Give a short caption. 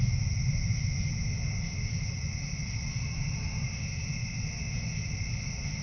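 Steady chorus of night-singing insects, a continuous high-pitched drone at two pitches.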